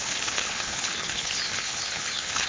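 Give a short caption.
Sliced onions sizzling in hot oil in a clay pot.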